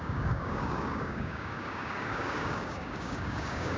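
A car passing close by on the road, its tyre and engine noise swelling to a peak around the middle and fading toward the end.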